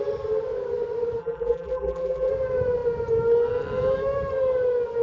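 Outdoor civil defence (tornado warning) siren sounding steadily as the tornado approaches, its wail wavering slowly up and down in pitch about every two seconds.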